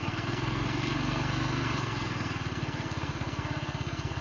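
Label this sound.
vehicle engine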